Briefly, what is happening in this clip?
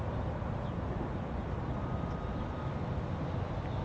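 Steady outdoor ambience: an even, low rumble of distant road traffic, with no distinct events standing out.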